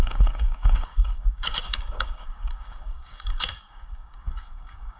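Thudding running footsteps, then a quick burst of about four sharp airsoft gun shots around one and a half seconds in and a single shot a couple of seconds later.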